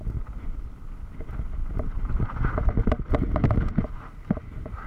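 Mountain bike riding over a dirt forest trail: wind rumbling on the microphone, with a run of rattling knocks from the bike jolting over rough ground about halfway through.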